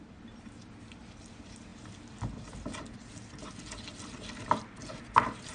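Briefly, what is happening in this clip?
A spoon stirring a thick ground-sesame and sesame-paste mixture in a ceramic bowl, scraping against the bowl.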